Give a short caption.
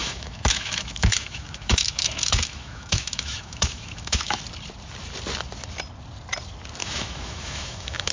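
Hatchet chopping at a thin dead sapling and its branches.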